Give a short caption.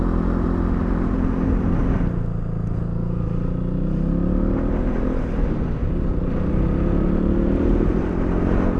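KTM Duke 200's single-cylinder engine running at a steady cruise.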